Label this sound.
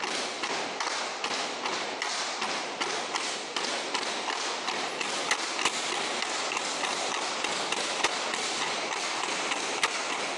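bamboo poles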